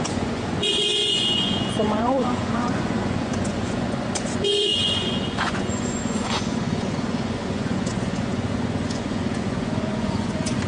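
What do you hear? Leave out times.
Vehicle horns on a nearby road tooting in short blasts, about five in all.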